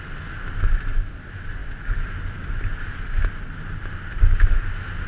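Wind buffeting the microphone of a helmet-mounted camera on a downhill mountain bike at speed, a gusty low rumble that is loudest about four and a half seconds in. Under it, a steady hiss from the tyres and bike rolling over the dirt trail, with a few sharp clicks and knocks from the bike over rocks and roots.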